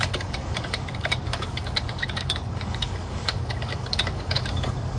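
Rapid, irregular small clicks and taps of hands unscrewing and handling a JLT oil catch can, over a steady low hum.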